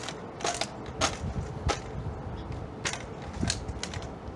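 Sharp slaps and clacks, about seven in four seconds, as hands strike the all-plastic Daisy Winchester M14 CO2 rifle during drill movements, bringing it from the shoulder across the chest and down to the side.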